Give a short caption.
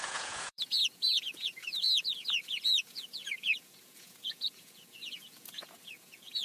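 Young chickens peeping and chirping in many short, high calls that fall in pitch, while pecking at watermelon.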